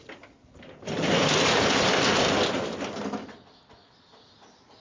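Garage door being raised: a loud rattling run of about two and a half seconds that starts about a second in and dies away.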